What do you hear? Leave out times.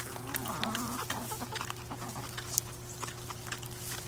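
Backyard chicken flock clucking softly while feeding.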